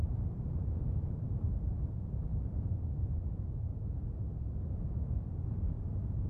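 A steady, deep rumble with no distinct bangs or breaks.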